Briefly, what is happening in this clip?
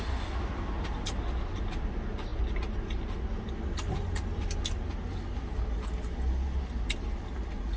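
Steady low vehicle rumble, like an idling engine, under a person chewing food, with scattered light clicks of wooden chopsticks against a stainless steel food container.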